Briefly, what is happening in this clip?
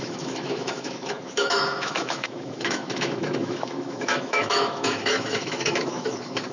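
Phillips screwdriver tightening screws into a black metal ceiling-fan light fixture and its mounting pan: faint clicks and scrapes of metal on metal.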